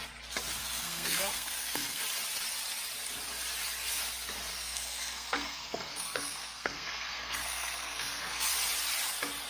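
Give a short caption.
Vegetables stir-frying in a metal wok, tossed with a wooden spatula. A few sharp knocks of the spatula against the pan come first.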